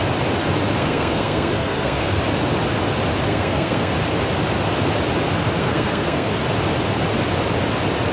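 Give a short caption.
Waterfall and the white-water rapids below it rushing over boulders: a steady, loud, unbroken rush of falling water.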